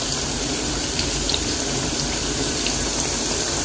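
Spinach pakoras deep-frying in a kadai of hot oil: a steady sizzle with scattered small crackles. The pakoras are still cooking through and not yet done.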